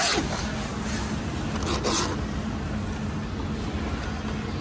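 Hand rubbing across a BYD Dolphin's inner door trim panel: two short scrapes, one at the very start and one about two seconds in, over a steady low hum.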